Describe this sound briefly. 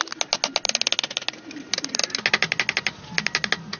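Hand chisels cutting into a wooden block in quick, rapid strokes with shavings coming off.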